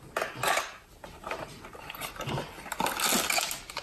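Scissors snipping the tape on a small cardboard box: two sharp snips about half a second in, then softer rustling and handling of the box toward the end.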